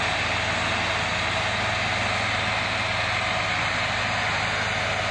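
Diesel engines of a red Massey Ferguson 385 and an orange Al-Ghazi tractor running steadily under load as they pull a loaded sugarcane trolley.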